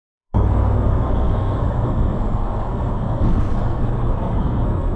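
Steady low rumble of a moving vehicle's road and engine noise, as picked up by a dash cam; it cuts in abruptly about half a second in, after silence.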